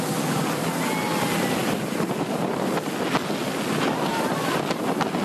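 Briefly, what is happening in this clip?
Speedboat running at speed through turbulent water: a steady engine drone under rushing water and spray, with wind buffeting the microphone.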